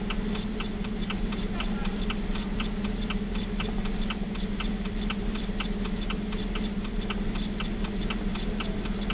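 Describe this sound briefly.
Fire apparatus engine running steadily: a low hum with a fast, even ticking over it.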